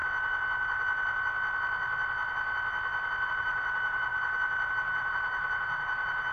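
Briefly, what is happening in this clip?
Sound decoder in an HO scale SD40-2 model locomotive playing an EMD diesel idling after startup: a steady high whine over engine noise from the model's small speaker.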